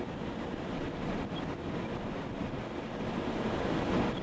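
Strong wind buffeting the microphone, a steady loud rush with no let-up, as a very large tornado forms close by.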